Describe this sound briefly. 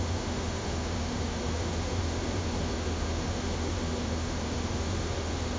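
Compressed-air spray gun hissing steadily as it sprays glaze onto a ceramic vase.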